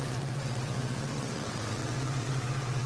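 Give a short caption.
MARC commuter train's bilevel passenger cars rolling past close at speed: a loud, steady rumble and rush of wheels on rail.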